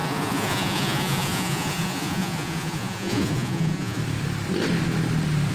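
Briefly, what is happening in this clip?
Street traffic on a city avenue: cars passing in a steady hum.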